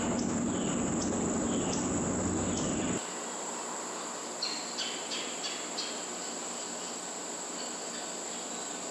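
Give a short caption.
Steady, high-pitched chorus of crickets and other insects.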